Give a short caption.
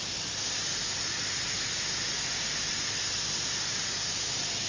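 Richpen 213 airbrush with a 0.3 mm nozzle spraying paint: a steady hiss of compressed air.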